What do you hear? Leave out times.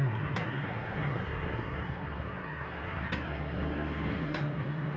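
A motor running steadily with a low hum, with four sharp clicks of plastic packaging being handled.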